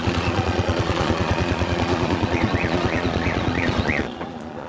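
Hand-cranked forge blower turning fast: a rapid pulsing hum with a squeak about three times a second, which stops suddenly about four seconds in.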